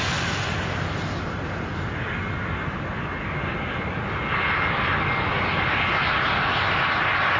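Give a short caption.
United Airlines Airbus A320 jet engines on final approach: a steady jet rumble that grows loud as the airliner passes close.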